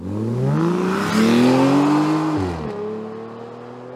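Car engine revving up, its pitch climbing for about two and a half seconds, then dropping sharply and running on at a steadier, lower pitch.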